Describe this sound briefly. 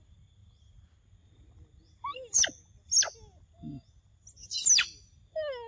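A run of short, high-pitched animal calls, most of them falling in pitch.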